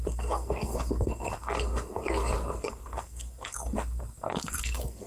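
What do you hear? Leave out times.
Close-miked eating.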